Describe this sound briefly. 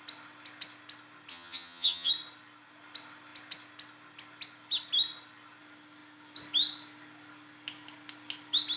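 Female brown-throated sunbird (kolibri kelapa, wiceh) calling.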